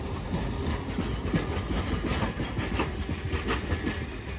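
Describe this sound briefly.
A single-car streetcar running past on street-level track.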